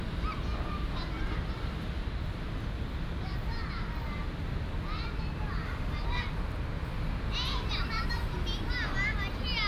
in the park, Dog sound, Childrens play area, traffic sound, Construction sound, Binaural recordings, Sony PCM D100+ Soundman OKM II
27 September 2017, 17:18